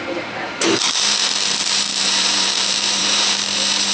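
Gas-shielded MIG welding arc on steel plate: the arc strikes about a second in and then runs as a steady, even hiss, over a low steady hum.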